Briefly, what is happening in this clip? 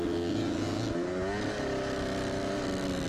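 Dirt bike engine running under throttle while riding.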